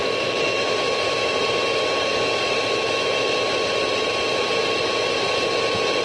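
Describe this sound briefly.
Steady hiss from a CB linear amplifier and its power supply while the radio holds a keyed carrier, with a thin steady whine running through it. The owner puts this noise down to the amp straining on a 50-amp supply.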